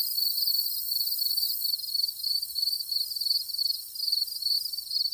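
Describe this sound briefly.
Insects trilling steadily in a fast, pulsing high-pitched chorus.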